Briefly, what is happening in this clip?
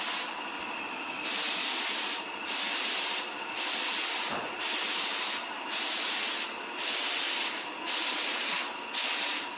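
Airless spray gun hissing as it sprays putty.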